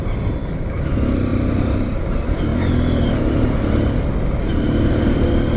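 Motorcycle engine running at road speed under a steady rush of wind and road noise, its note swelling three times as the rider accelerates to overtake the vehicle ahead.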